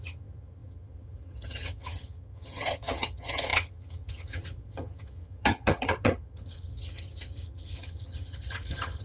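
A padded plastic mailer being handled and torn open by hand: short, scattered bursts of crinkling and tearing with quiet gaps between.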